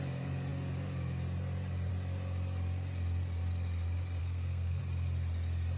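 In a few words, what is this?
motorcycle engine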